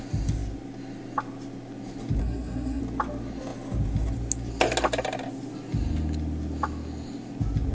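Crochet hook and fingers working cotton yarn in single crochet: a handful of faint, sharp light clicks at irregular intervals, with a quick run of them about four and a half seconds in, over a soft low handling rumble.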